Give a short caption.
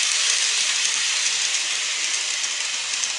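N-gauge model trains running on plastic viaduct track: a steady high-pitched whirring hiss of the small motors and wheels on rail.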